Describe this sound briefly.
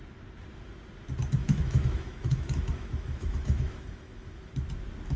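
Typing on a computer keyboard: several bursts of rapid key clicks with short pauses between them.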